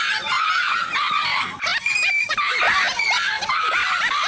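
Dog yelping and barking in alarm at a toy tiger pushed toward it: a rapid, unbroken string of short high-pitched yelps.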